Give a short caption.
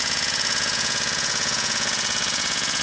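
Honda GXH50 small single-cylinder four-stroke engine running steadily on hydrogen gas from water electrolysis.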